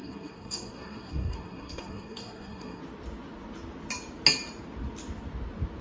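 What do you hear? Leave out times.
Spoons and chopsticks clinking and tapping against bowls and a pan during a meal: scattered sharp clicks, with a few dull low bumps between them.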